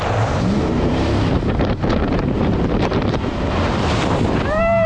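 Jet boat running at speed on the river: engine and rushing water under heavy wind buffeting on the microphone. Near the end a high voice cries out.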